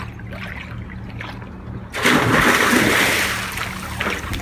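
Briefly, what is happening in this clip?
A person jumping into the sea.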